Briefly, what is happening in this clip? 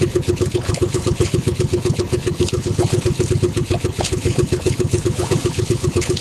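Outrigger fishing boat's small engine running steadily, with a fast, even pulsing beat.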